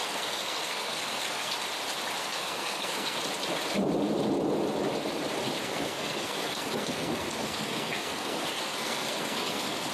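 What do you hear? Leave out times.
Heavy rain falling steadily on cars and pavement in a thunderstorm.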